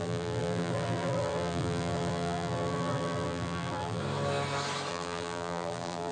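CNC router spindle running steadily while its bit cuts a polycarbonate sheet, making a constant drone with a cutting hiss over it. The hiss swells briefly about four and a half seconds in.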